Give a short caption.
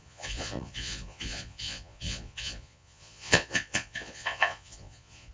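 Irregular scraping and rubbing as rust and grime are cleaned out of a steering knuckle's wheel-hub bore by hand, with a few sharp knocks in between.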